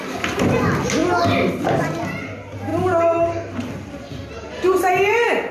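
Several young children chattering and calling out excitedly at once, their high voices rising and falling and overlapping.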